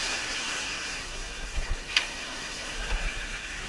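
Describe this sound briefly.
Small lake waves washing steadily onto a stony shore, a steady hiss, with wind gusting on the microphone in low rumbles.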